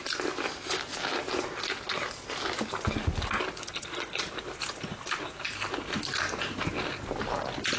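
Close-up eating sounds from a seafood boil: biting into corn on the cob and chewing, then king crab leg and shrimp shells cracking and snapping. Irregular sharp clicks and crunches come thickest near the end.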